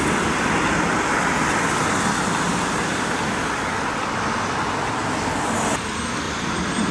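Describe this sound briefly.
Two-section electric tram passing close by.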